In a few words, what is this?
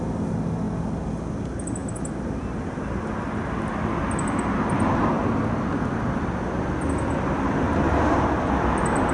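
aircraft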